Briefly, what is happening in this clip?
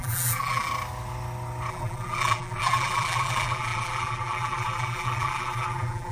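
Arno VR40 Ambience desk fan's electric motor running with its blade removed: a steady hum with several steady tones.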